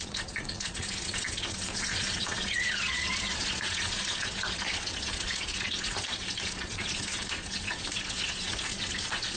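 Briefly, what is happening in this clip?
Cherry tomatoes sizzling and crackling in hot oil in a frying pan, with small knocks of a wooden spatula moving them.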